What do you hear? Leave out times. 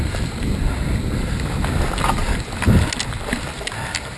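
Mountain bike rolling over a dirt singletrack at night, heard from a rider-mounted camera.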